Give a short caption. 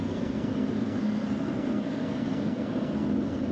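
Airbus A340-300's four CFM56 jet engines running at low power as the airliner rolls along the ground.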